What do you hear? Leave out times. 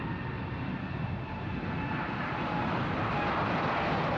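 Jet airliner engines at takeoff/climb power.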